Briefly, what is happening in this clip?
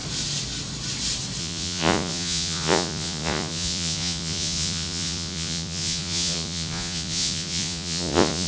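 A steady low hum.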